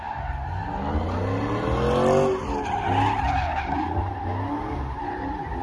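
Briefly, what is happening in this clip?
A car doing donuts: its engine revs up again and again while the tyres squeal steadily as they spin and slide.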